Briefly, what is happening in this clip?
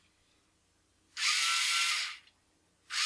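The small geared DC motors of a 2WD robot car chassis whir as the wheels spin freely in the air under an Arduino sketch. A click comes first.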